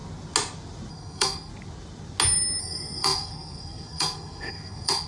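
Mechanical metronome ticking at a slow, even beat, about one tick a second, six ticks in all. The tick about two seconds in carries a short ringing tone.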